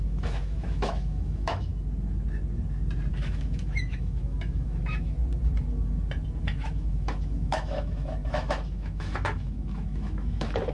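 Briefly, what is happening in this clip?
Small hard objects clicking and clattering as they are picked up and moved about on a table, a dozen or so irregular knocks, over a steady low hum.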